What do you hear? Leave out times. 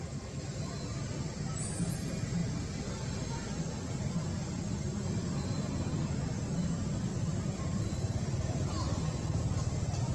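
Steady low rumbling background noise with indistinct voices in it.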